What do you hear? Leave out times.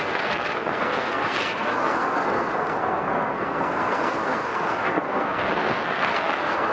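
Wind rushing over the microphone of a skier's camera during a downhill run, mixed with the steady hiss and scrape of skis carving on packed snow.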